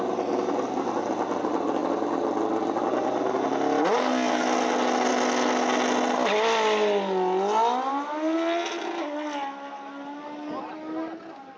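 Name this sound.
race car engine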